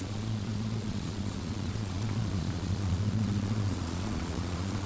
Quemigny-sur-Seine, France - Wind in the trees
On the completely bare fields of the Burgundy area, wind rushes in a copse. Trees fold into the wind.
30 July 2017, 14:00